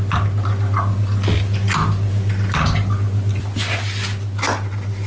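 Clicks and soft squelching knocks of the Schaublin 22 milling machine's central-lubrication hand pump as its lever is worked, the pump just beginning to draw oil again after running dry. A brief hiss near the four-second mark, over a steady low hum.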